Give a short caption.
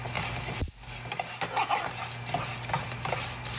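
Wooden spatula stirring pumpkin seeds as they toast in a frying pan: the dry seeds rattle and slide while the spatula scrapes and clicks against the pan, in irregular strokes over a steady low hum.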